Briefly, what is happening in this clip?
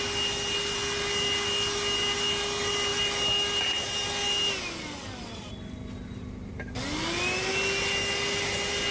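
Voroly 12 V handheld car vacuum cleaner running with its brush nozzle on a rubber floor mat: a steady motor whine over the rush of air.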